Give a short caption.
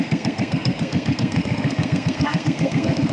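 A small boat's engine running steadily at an even speed, its firing a fast, regular chugging, heard from on board the boat.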